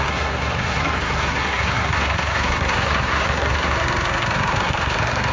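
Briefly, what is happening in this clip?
Farm tractor's diesel engine running steadily at an even speed, growing slightly louder over the stretch.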